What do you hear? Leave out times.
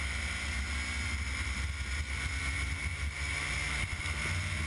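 Racing kart engine running hard at speed, its pitch rising and falling as the kart accelerates out of and slows into corners.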